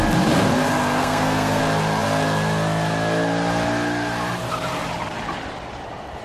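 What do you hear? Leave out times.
Car doing a burnout.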